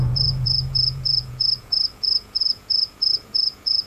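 A cricket chirping steadily, about four short high chirps a second, each a quick trill of a few pulses. A low drone underneath fades out about halfway through.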